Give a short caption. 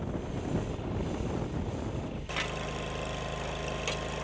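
Engine of a Dingo mini loader running steadily as it drives a post-hole auger into hard, stony ground.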